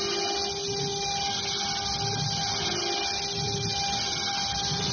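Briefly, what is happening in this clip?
CNC router spindle running at high speed and milling pockets into white foam blocks. The sound is a steady high hiss of the cutting over a constant hum.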